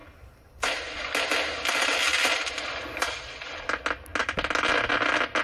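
Fireworks: a sharp burst about half a second in, then crackling stars popping in rapid, irregular clicks, densest in the second half.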